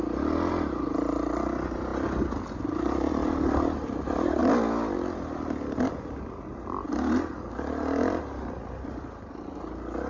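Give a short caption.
Dirt bike engine running on a rough trail.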